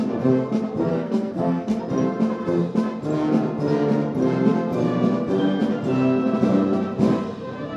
Amalienborg Royal marches, København Denmark - Changing of the Amalienborg Royal guards
A marching band accompanies the changing of the Royal guard at Amalienborg palace in Copenhagen. Tascam DR-100 with built in uni mics.
Copenhagen, Denmark